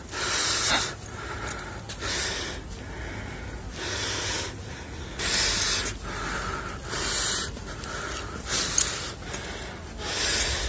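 A person breathing hard, a breath about every second and a half, while climbing a steep stone path.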